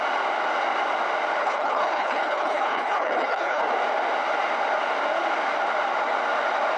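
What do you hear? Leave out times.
E231-series electric train running at steady speed, heard from inside the front car: an even rolling rumble and hiss with a few faint steady tones.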